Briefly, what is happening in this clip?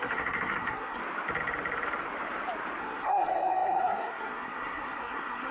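Steady rain.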